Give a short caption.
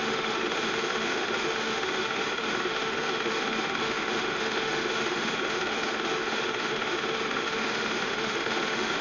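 Movie projector running, very loud: a rapid, even mechanical clatter of the film being advanced, over a steady whine.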